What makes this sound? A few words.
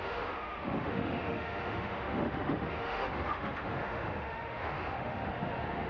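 motorcycle engine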